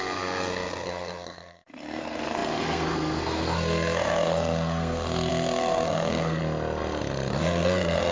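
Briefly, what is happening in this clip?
GP123 engine of a 2.2 m SebArt Miss Ultimate S model aerobatic plane in flight.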